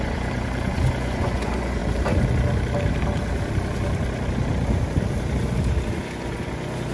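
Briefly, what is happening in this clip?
Kubota L3408DI tractor's direct-injection diesel engine running steadily under load while it drags a cassava digger blade through the soil.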